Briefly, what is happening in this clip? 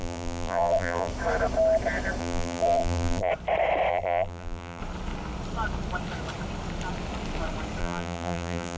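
Police radio traffic: voices coming through a radio, thin and narrow-sounding.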